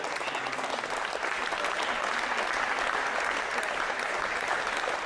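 Theatre audience applauding, the clapping swelling about one and a half seconds in and easing off near the end.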